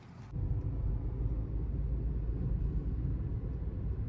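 Steady low rumble of a car driving, heard from inside the cabin: engine and road noise. It starts suddenly about half a second in.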